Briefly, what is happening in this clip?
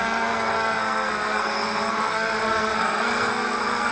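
DJI Phantom quadcopter's electric motors and propellers whining steadily in flight, heard up close from the drone itself. Several tones waver up and down together as the motors change speed to manoeuvre.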